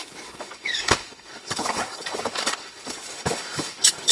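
Footsteps of work boots on a tile floor with a few light knocks and clicks, the sharpest about a second in.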